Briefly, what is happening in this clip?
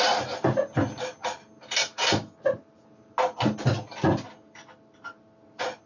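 Sharp clanks and knocks of steel parts being handled.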